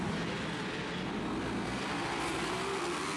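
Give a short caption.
Several motocross dirt bikes racing together, their engines revving up and down again and again as the riders throttle through the jumps and turns, inside an indoor arena.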